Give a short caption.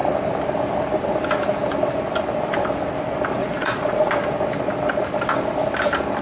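Small clicks and taps of a diecast model car being handled in nitrile-gloved hands.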